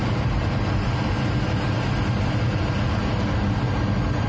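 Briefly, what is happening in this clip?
Ashok Leyland 180 HP truck's diesel engine running steadily at cruising speed, heard from inside the cab as an even low drone with road noise.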